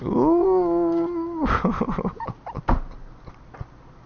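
A man's drawn-out vocal exclamation, rising at first and then held steady for about a second and a half, like an impressed "ooh". It is followed by a few short bursts of laughter that fade out.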